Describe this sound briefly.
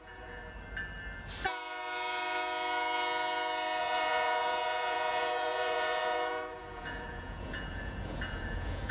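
BNSF freight train's diesel locomotive air horn sounding a chord in three blasts.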